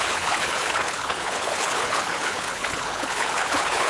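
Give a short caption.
River water lapping and splashing in a steady, uneven rush, with a few small sharp splashes.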